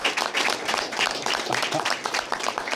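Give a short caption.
A small group of people applauding.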